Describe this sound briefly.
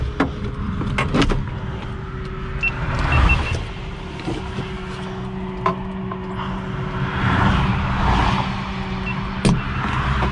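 Cab sound of a 1991 VW Caddy 1.6 turbodiesel coasting to a stop after engine failure.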